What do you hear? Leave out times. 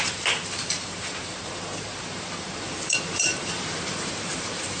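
Metal measuring spoon clinking against a glass mixing bowl while scooping cake-pop mixture. A few short sharp clinks come in pairs.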